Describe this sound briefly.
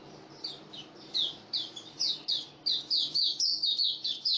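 White-eye (mata puteh) singing.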